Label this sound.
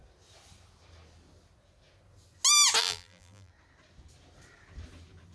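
dog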